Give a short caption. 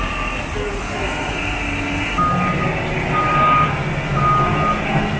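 Large boatyard forklift's engine running under load as it carries a 33-foot boat.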